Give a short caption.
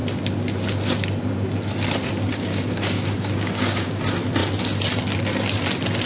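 Clear plastic bag crinkling in irregular crackles as it is handled and pulled off a new exhaust header pipe, over a steady low hum.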